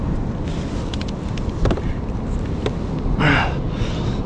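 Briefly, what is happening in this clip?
Wind buffeting the action camera's microphone and water sloshing around a kayak in choppy whitewater, a steady rushing noise.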